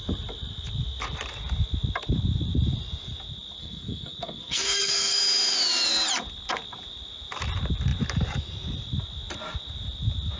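Cordless drill running once for about a second and a half, about halfway through, as it drives into a wooden stair tread. Its pitch sags just before it stops.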